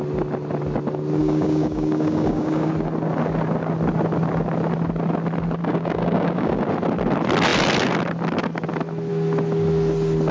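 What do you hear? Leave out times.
Small motorboat's engine running steadily at speed, heard from aboard.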